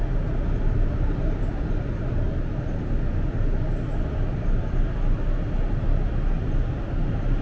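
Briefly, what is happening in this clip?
Subway train running between stations, heard from inside the passenger car: a steady low rumble of wheels on rails and running gear, with no change in pace.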